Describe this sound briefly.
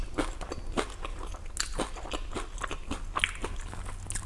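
Close-up crunching and chewing of a Taco Bell Doritos Locos hard taco's nacho-cheese shell, a dense run of small sharp crunches.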